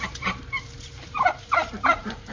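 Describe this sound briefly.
Domestic geese honking in repeated bouts.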